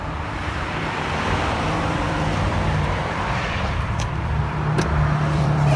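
A vehicle engine idling as a steady low hum, with a rush of noise swelling and fading in the middle and a few light clicks near the end.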